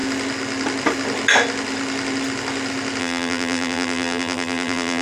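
Steady low mechanical hum with a few light clicks, the sharpest about a second in.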